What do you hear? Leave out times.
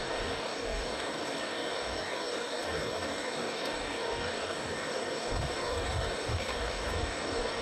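Suction blower of an RC model suction excavator truck running steadily, a whine over a hiss, as its suction pipe draws up spilled soil.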